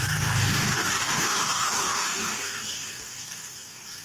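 A rushing, water-like hiss that fades away steadily, with a low steady hum underneath that stops about a second in.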